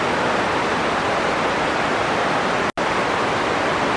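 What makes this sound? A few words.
noise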